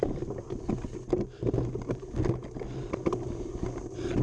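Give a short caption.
Mountain bike ridden fast along a rough dirt trail: a steady rumble of wind and rolling tyres, broken by frequent knocks and rattles from the bike over bumps and rocks.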